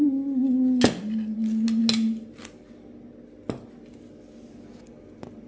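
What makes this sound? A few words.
humming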